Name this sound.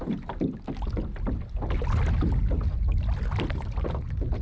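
wind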